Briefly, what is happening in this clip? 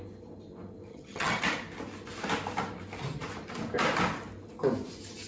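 A cut-to-size mat being moved about on the floor of a wooden birdcage, with soft scraping and rustling.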